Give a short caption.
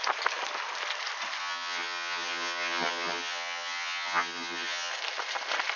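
Wind and road noise of a moving vehicle.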